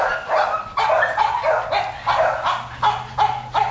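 American Bully puppies barking and yipping in play, short high-pitched yaps about two or three a second.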